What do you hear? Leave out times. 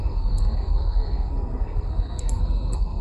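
Insects trilling steadily in several high overlapping tones, with many short, sharp high chips scattered throughout, typical of small birds calling around a backyard feeder, over a constant low outdoor rumble.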